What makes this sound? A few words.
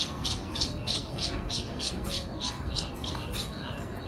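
bird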